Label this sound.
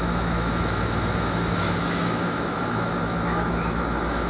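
hum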